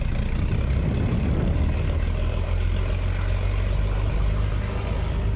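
A heavy vehicle engine running with a steady low rumble that grows somewhat stronger about halfway through.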